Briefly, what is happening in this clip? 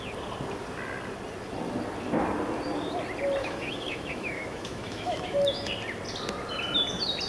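Birds singing and chirping around a reedy lake, with many short calls overlapping.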